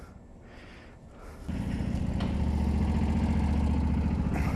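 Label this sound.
go-kart engine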